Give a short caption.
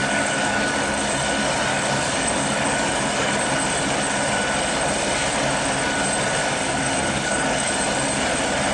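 Airbus Helicopters AS355N Ecureuil 2 (TwinStar) running on the ground with its twin Turbomeca Arrius turboshafts and main rotor turning. The sound is a steady, unchanging rush with a high, constant turbine whine.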